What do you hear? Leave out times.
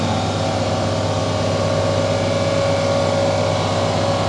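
CNC bridge saw's water-cooled diamond blade cutting along a stone slab.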